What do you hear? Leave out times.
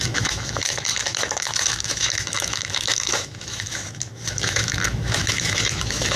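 A Littlest Pet Shop toy blister pack being opened by hand, its plastic and card crinkling and tearing in dense, irregular crackles.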